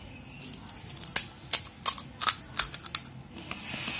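Crisp fried pani puri shells cracking as fingers break open their tops: a quick run of sharp, crunchy cracks starting about a second in, then a softer crumbly rustle near the end.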